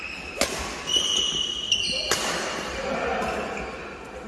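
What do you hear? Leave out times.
Badminton rally.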